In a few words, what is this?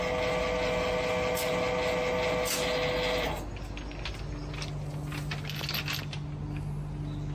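tap changer motor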